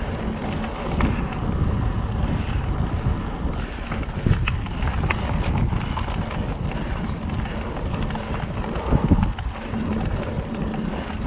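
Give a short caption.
Wind buffeting the microphone: an uneven low rumble, with a few faint clicks.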